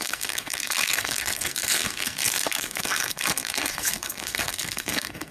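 Foil wrapper of a 2017 Panini Prestige football card pack being torn open and crinkled by hand: a dense run of crackles that thins out near the end.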